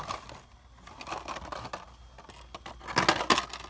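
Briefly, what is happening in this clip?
Hot Wheels blister-pack cards being flipped and pushed along metal store peg hooks.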